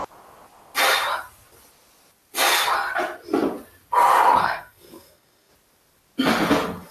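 A woman breathing hard in heavy exhales, about four breaths spaced a second or two apart, from the exertion of goblet squats with a dumbbell.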